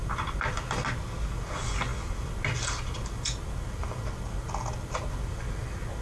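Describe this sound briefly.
Scattered light taps, scrapes and rustles of a paintbrush working on a sheet of paper and the paper being shifted on a table, over a low steady hum.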